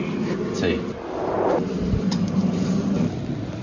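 Mugs and a teaspoon clinking and knocking on a kitchen worktop while tea is made. A click comes right at the start and a sharp clink a little past the middle.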